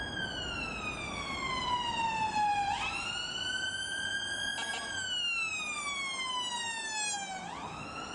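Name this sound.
siren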